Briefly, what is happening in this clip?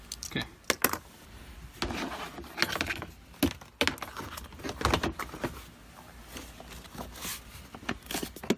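Hands handling plastic car interior trim and its clips: irregular clicks, knocks and rustling, with a few sharper snaps standing out.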